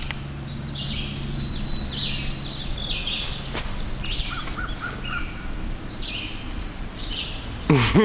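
Creekside birdsong: short chirping calls repeating through, with a run of four quick notes about three seconds in, over a steady high insect buzz. A brief wavering sound comes just before the end.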